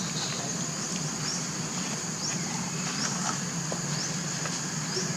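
Steady high-pitched drone of insects, with short rising chirps repeating about once a second, over a low steady hum and a few faint rustles.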